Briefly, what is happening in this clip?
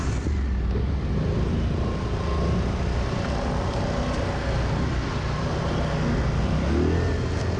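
Polaris Sportsman 1000 ATV engine running under way, its pitch rising and falling several times as the throttle opens and closes.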